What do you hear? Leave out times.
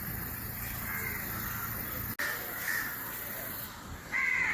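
Crows cawing.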